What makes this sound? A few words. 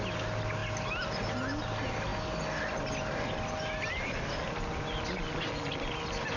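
drone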